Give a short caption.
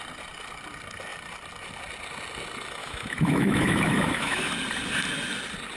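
Scuba diver's regulator exhalations heard underwater.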